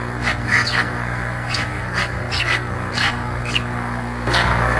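Small songbirds chirping at a seed feeder: a string of short, high chirps, each falling in pitch, about two a second, starting about half a second in. A steady low hum and hiss run underneath and grow louder near the end.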